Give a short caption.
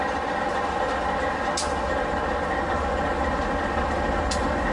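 BNSF diesel locomotive running past at close range with a steady engine drone.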